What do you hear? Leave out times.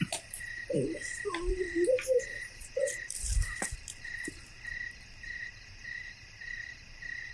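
Night field ambience of crickets.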